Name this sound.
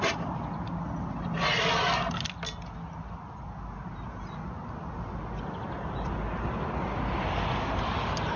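hive tool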